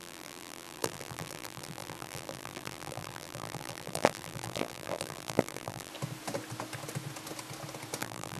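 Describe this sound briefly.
Typing on a laptop keyboard: irregular key clicks, with a few louder taps, over a steady low hum.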